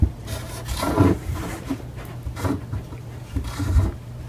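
Felt-tip marker drawing on corrugated cardboard: faint scratchy strokes in short, irregular bursts.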